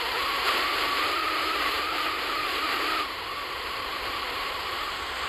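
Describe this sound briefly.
Airband radio receiver hissing with static.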